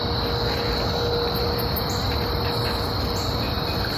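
A steady high-pitched insect chorus, with a low rumble of background noise underneath.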